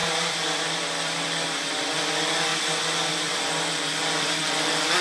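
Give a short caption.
CarbonCore 950mm hexacopter's six brushless motors spinning 14-inch propellers in flight.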